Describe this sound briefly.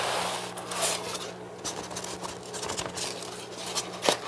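Flat piece of foam drawn back and forth across seed-starting mix in a plastic seed tray to level it: faint soft scraping swishes.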